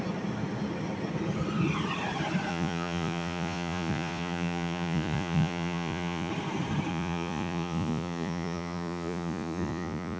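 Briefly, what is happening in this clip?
Diesel engine running steadily, a continuous hum of fixed pitch.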